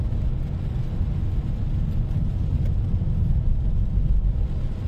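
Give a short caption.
Car cabin noise while driving in rain.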